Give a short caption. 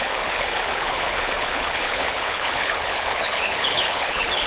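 Shallow river running fast over a gravel bed, a steady rushing of water.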